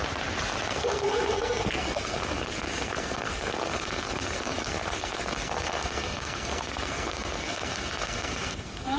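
A hand-made rain effect: a steady patter of many water drops falling onto a wet concrete rooftop. It cuts off suddenly about eight and a half seconds in.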